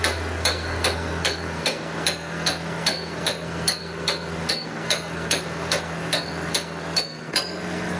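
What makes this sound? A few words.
hammer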